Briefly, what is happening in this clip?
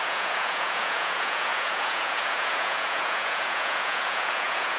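Steady rushing of a forest stream.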